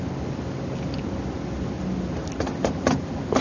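Steady low room hum, with a few short clicks of laptop keys being typed in the second half.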